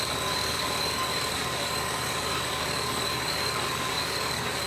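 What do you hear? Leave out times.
John Deere tractor's turbocharged diesel engine running steadily under load while pulling a disc harrow. A steady high turbo whistle sits over the engine note.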